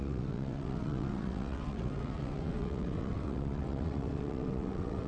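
Two V4 naked motorcycles, a Ducati Streetfighter V4 and an Aprilia Tuono V4 1100, accelerating hard from a standing start in a drag race. The engine note climbs, drops once about two seconds in at an upshift, then climbs again, with wind rushing over the microphone.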